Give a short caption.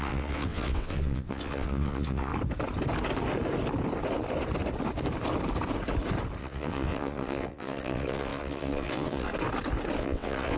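Enduro mountain bike ridden over a snowy trail: a continuous rumble of tyre and trail noise, with quick rattling knocks from the bike over bumps and wind buffeting the microphone.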